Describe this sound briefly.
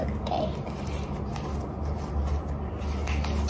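Stiff, play-dough-like homemade slime being squeezed and kneaded by hand, with a few sharp sticky pops and clicks.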